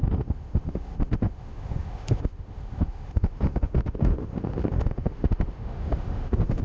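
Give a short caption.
Wind buffeting the microphone of a camera on a moving road bike, a dense low rumble broken by many irregular thumps and gusts.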